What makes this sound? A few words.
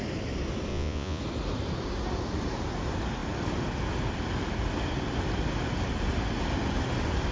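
water cascade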